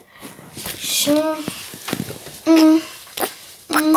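A child's voice making two short wordless sounds, hummed or sung syllables, about a second and a half apart, among a few sharp clicks.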